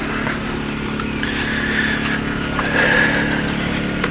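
Steady low mechanical hum of a running motor, with faint distant voices and a few light knocks over it.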